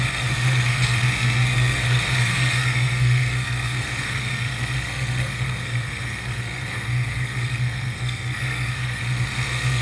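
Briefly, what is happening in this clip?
A turkey-fryer fire burning on and under a wooden porch.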